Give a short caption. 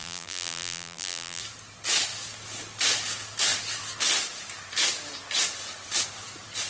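Hand sickle cutting through weed stems.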